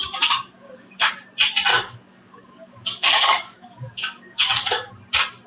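Typing on a computer keyboard in short, irregular bursts of keystrokes as a line of code is entered.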